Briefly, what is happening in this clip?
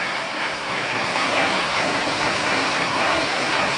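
Continuous fish fryer running: a steady hiss of fish sizzling in hot oil over a low machine hum.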